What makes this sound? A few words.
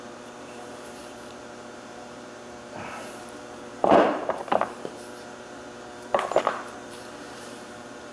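car wheel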